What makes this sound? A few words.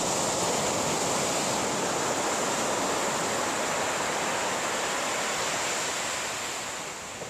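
ocean waves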